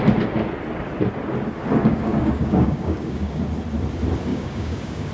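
Thunder rumbling over heavy rain, with louder rolls right at the start and again about two seconds in.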